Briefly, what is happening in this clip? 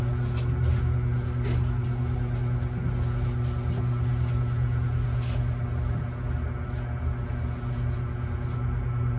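Steady low machine hum with a few pitched overtones, over scattered clicks and knocks of a sheet-metal air handler housing being handled.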